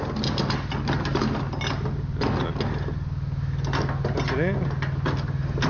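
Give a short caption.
Steel tie-down chain clinking and rattling on an aluminum flatbed deck as it is handled with a lever load binder, many sharp clinks and knocks throughout. Under it runs a steady low engine hum.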